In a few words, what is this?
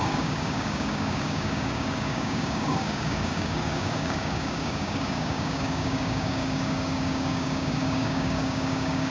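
motor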